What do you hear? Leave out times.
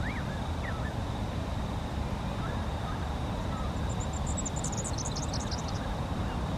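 Outdoor ambience: a steady low rumble.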